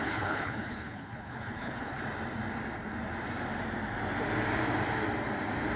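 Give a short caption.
Vehicle engines in snow: the stuck school bus running with its tires spinning, and an ATV's engine growing louder as it drives up close.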